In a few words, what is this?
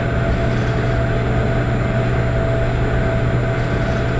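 electric fireplace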